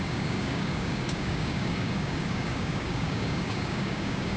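Steady cabin noise inside a Boeing 777-300ER on the ground: a low, even rumble with air hiss and faint steady high tones.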